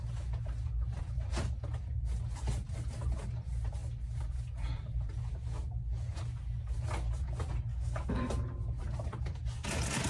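Irregular crinkling and rustling of snack packaging and clothing as items are handled and tucked into trouser waistbands, with a louder rustle near the end, over a steady low hum.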